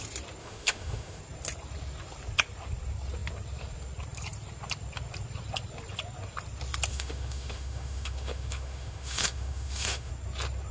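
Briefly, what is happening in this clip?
A person chewing and biting crunchy food.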